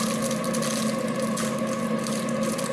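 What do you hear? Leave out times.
Gloved hands tearing and crinkling the wrapping of a boxed block of cheese.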